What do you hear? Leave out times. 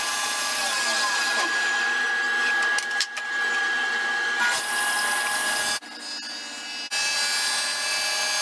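Vintage Unisaw table saw running with a steady whine.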